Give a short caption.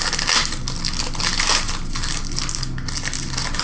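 Foil wrapper of a 2020-21 Panini Select basketball card pack crinkling as the pack is opened and the cards are pulled out.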